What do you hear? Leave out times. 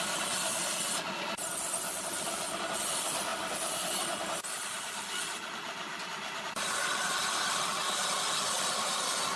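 Woodworking machine's circular saw running steadily and ripping thin strips lengthwise off a wooden board, with a dense hiss of blade cutting wood over the motor's steady drone.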